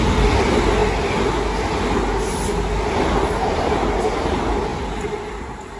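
Southern Class 377 Electrostar electric multiple unit passing through the station at speed without stopping: wheel-on-rail and air noise that comes in suddenly, stays loud for about five seconds, then fades as the train draws away.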